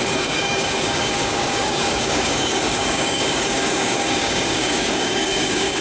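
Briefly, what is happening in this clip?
A helicopter parked with its engine and rotor left running: a loud, steady machine noise with a constant whine.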